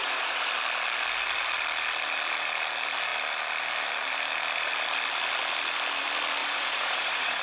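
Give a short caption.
Hyper Tough 20V cordless reciprocating saw cutting through a tree limb, the blade working back and forth in the wood.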